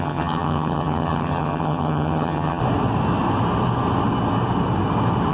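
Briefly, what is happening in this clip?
Diesel engine of a Mack grapple truck running steadily to power its hydraulic knuckle-boom log loader.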